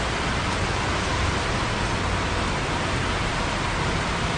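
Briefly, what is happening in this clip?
Light rain dripping on concrete close by, over the steady hiss and low rumble of busy traffic on wet roads below.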